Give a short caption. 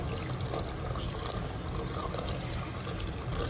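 Water from a handheld shower sprayer running over a scalp and splashing into a wash basin, a steady trickle with scattered drips.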